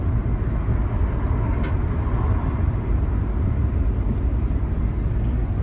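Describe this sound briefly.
Steady low rumbling background noise.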